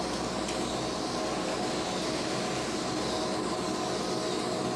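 Steady mechanical hum and rumble of a gondola cable car station's machinery as the cabins roll slowly through the boarding platform.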